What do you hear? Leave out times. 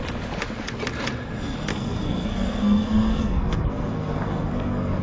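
Homemade battery-powered all-wheel-drive mobility scooter running along a trail: a steady motor hum with frequent small knocks and rattles.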